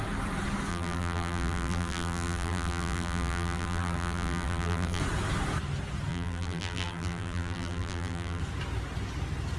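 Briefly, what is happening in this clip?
Steady rushing noise of a commercial grill station and its kitchen extraction, with a low rumble and a few faint clicks.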